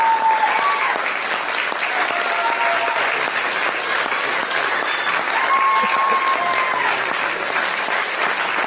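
Audience applauding steadily, with a few drawn-out cheers, about one early on and another around two-thirds of the way through.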